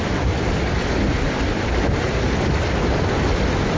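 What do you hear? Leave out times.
Steady rushing noise of moving water, with low rumbling buffets on the microphone.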